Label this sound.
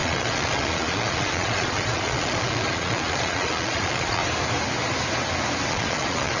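rain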